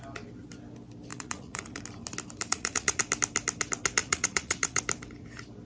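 A quick run of light clicks or taps, about seven a second, starting about two seconds in and stopping about four and a half seconds in, with a few scattered clicks before it.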